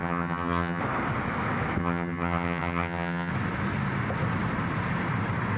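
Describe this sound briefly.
Steady rush of wind and tyre noise inside a car driving at highway speed.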